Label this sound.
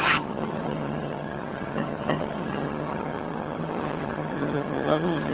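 trowel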